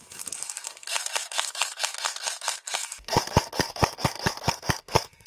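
Airsoft electric rifle firing on full auto: a fast, even string of sharp mechanical clacks. It is fainter for the first three seconds, then louder and heavier from about three seconds in, and stops shortly before the end.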